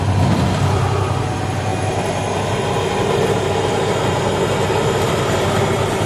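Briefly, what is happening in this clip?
Steady engine drone and road noise heard from inside a large truck's cab while driving.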